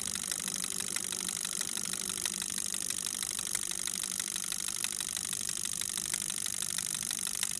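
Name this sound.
relay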